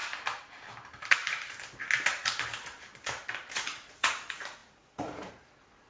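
Kitchen shears snipping through a cooked lobster tail's shell: an irregular run of sharp crunching snips and cracks for about five seconds, dying away near the end.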